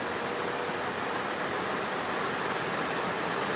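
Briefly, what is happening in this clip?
Inside a car at speed: steady wind and road rush over the tuned five-cylinder engine's drone, its pitch rising slowly.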